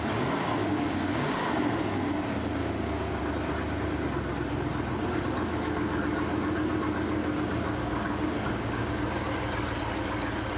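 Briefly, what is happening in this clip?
Carburetted inboard boat engine idling steadily on its first start-up.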